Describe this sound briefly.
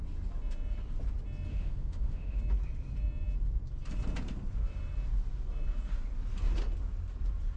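Inside a coach bus: steady low diesel engine rumble.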